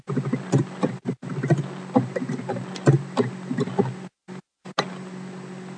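Computer keyboard typing and clicking in quick irregular taps for about four and a half seconds, then stopping, over a faint steady low hum.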